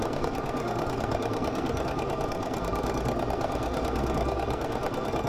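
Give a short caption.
Domestic sewing machine running continuously at a steady fast speed for free-motion embroidery, the needle and spring-loaded darning foot tapping in a rapid, even rhythm as the hoop is moved by hand.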